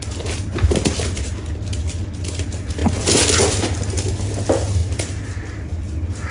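Small dogs' claws pattering and scrabbling on a laminate floor as they run off, in scattered short clicks with the loudest burst about three seconds in.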